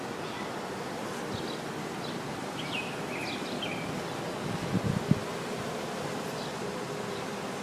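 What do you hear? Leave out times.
Honeybees buzzing around their hive, a faint steady hum.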